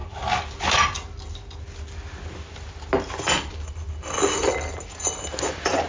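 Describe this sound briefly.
Steel parts of a Csepel 125 motorcycle's front fork being handled: clinks, knocks and scrapes of tubes, coil springs and tools against metal and the brick floor.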